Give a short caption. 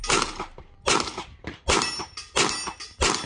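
Pistol fired in steady succession.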